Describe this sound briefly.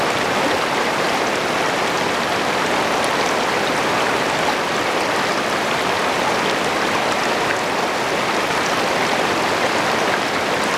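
Shallow river rapids rushing and splashing over rocks, heard close to the water's surface: a steady, loud rush of moving water.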